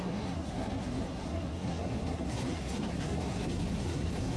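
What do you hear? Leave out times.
A CSX freight train's cars rolling past at close range.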